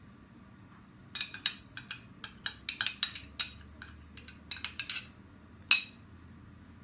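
A metal spoon clinking against a glass bowl and a nonstick frying pan as ghee is spooned into the pan: a quick run of light clinks over about four seconds, then one sharper clink about six seconds in.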